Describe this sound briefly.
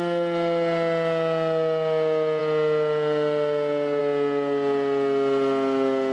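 Electromechanical rotor siren running down after its test tone: its wail falls slowly and smoothly in pitch.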